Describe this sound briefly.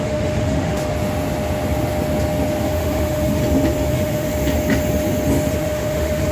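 Steady rumble of a moving vehicle heard from inside the cabin.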